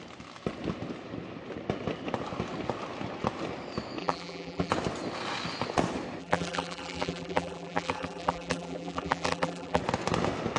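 Fireworks and firecrackers going off, with many bangs and crackles in quick succession over a steady rumble. A brief high whistle comes about three and a half seconds in.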